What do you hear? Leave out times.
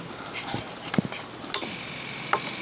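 Cats and a live crab moving about on a tile floor: scattered light taps and scuffles of paws and crab legs.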